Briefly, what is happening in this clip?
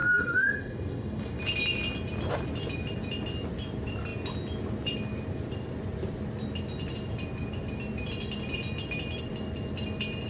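Baby spider monkey giving a few short, high, rising chirps.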